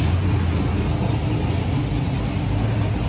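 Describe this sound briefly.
Pickup truck engine idling with a steady deep rumble.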